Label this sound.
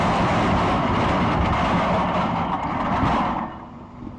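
excavator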